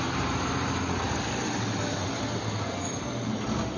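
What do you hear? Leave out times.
A Sinotruk HOWO concrete mixer truck's diesel engine running as the truck drives past in traffic, with tyre and road noise.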